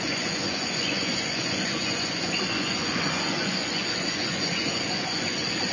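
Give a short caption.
Steady insect chorus of a tropical forest at dusk: an unbroken high-pitched whine in two even tones over a softer hiss.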